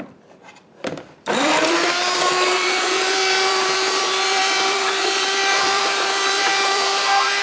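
Hand-held immersion blender switched on about a second in, its motor spinning up quickly to a steady whine as the blade purees thick cooked-down tomato jam to get rid of the chunks. A couple of light knocks come just before it starts.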